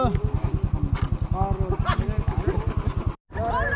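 Royal Enfield motorcycle engine idling with an even low pulse of about ten beats a second, with voices over it. A held tone stops just after the start. The sound cuts out briefly near the end and chatter follows.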